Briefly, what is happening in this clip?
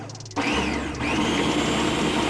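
Food processor pulsing whole peeled tomatoes.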